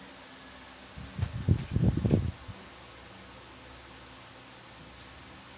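A steady fan-like hum and hiss, broken about one and a half seconds in by a loud, low, fluttering rumble lasting about a second, like air buffeting the microphone.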